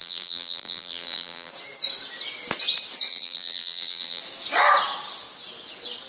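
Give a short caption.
Songbirds singing.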